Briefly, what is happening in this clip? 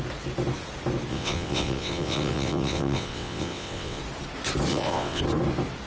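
Sharpening stone rubbing in repeated strokes along a steel hatchet edge, with small ticks.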